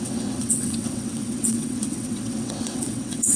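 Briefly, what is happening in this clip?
Exhaust header bolt on a Yamaha XSR 900 squeaking as it is worked loose.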